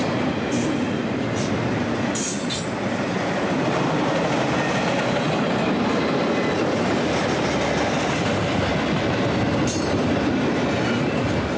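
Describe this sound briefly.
Double-stack container well cars of a freight train rolling past: a steady rumble and rattle of steel wheels on rail, with repeated clicks as the wheels cross rail joints.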